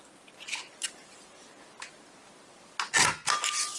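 Pocket punch board's plastic punch pressed down, cutting a notch into a paper-covered playing card: a sharp snap about three seconds in, then a few lighter clicks as the card is handled and pulled out. Only faint handling ticks come before it.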